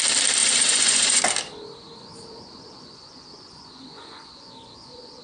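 Industrial single-needle sewing machine running at speed as it stitches two layers of cotton mask fabric, stopping suddenly about a second in. After that only a faint steady high whine remains.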